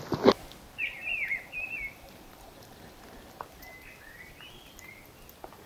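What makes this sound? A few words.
footsteps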